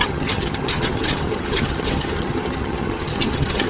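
Plastic courier mailer bag crinkling and crackling as hands tear and pull open its sealed end: an irregular run of short, sharp crackles.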